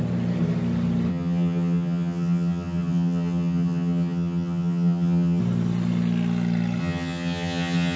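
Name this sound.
race car engine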